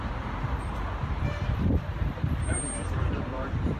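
Background chatter of people talking over a steady low rumble.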